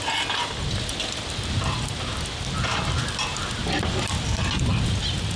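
Marinated whole chickens being handled and hung on metal hooks: wet rustling and a few sharp clicks of the hooks, over a steady low rumble.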